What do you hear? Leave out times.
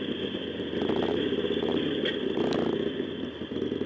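Two motorcycles, one a Harley-Davidson Sportster V-twin, running at low speed and growing louder as they roll slowly onto a ferry.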